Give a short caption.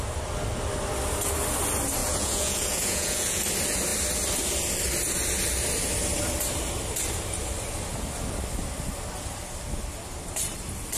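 EP1M electric locomotive and its passenger coaches rolling slowly past as the train arrives at the platform. A steady rumble of wheels on rail.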